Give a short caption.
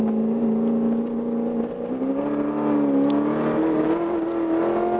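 Ford XE Falcon's 351 V8 under hard acceleration on a hillclimb run, heard from inside the cabin.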